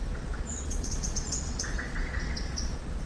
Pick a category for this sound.
Soundscapes > Nature